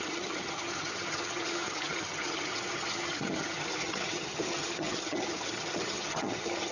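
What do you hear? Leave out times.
Cauliflower frying in masala in a nonstick pan, with a steady sizzle.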